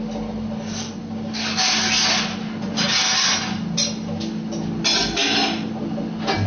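Metal kitchen utensils being handled: several short clinks and scrapes, among them a steel slotted spoon laid on the gas stove top. A steady low hum runs underneath.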